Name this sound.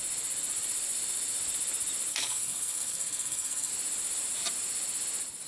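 insects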